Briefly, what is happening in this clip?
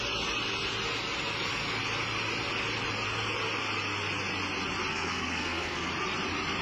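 Truck engines running with a steady drone and road noise.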